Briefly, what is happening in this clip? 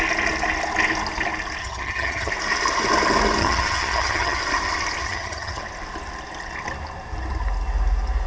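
1954 Standard Modernus toilet flushing.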